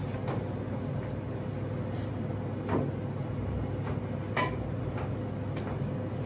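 A few light knocks and clicks of metal skewers against each other and the plastic cutting board as raw tuna slices are handled, over a steady background hum.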